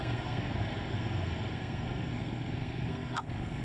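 Steady low rumbling background noise, with one sharp click about three and a half seconds in.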